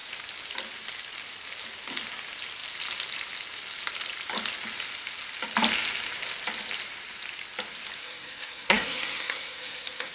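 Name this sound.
frying potatoes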